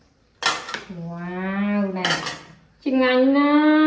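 Metal tongs and spatula clinking against a plate and wok twice. Between and after the clinks come two long held vocal notes from a person, the second higher and steady.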